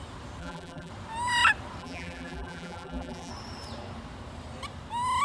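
Baby long-tailed macaque crying: two loud, high cries that rise sharply in pitch, a short one about one and a half seconds in and a longer one near the end. These are the distress cries of an infant left alone by its mother.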